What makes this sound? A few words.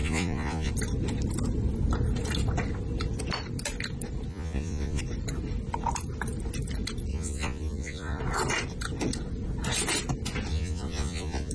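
chewing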